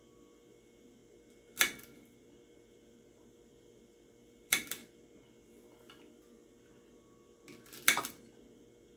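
Kitchen knife cutting the ends off okra pods and tapping the ceramic plate beneath: three sharp knocks about three seconds apart, the second and third doubled.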